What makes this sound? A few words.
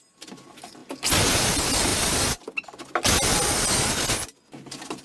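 circular saw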